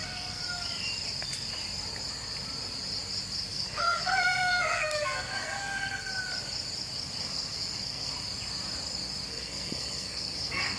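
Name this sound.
rooster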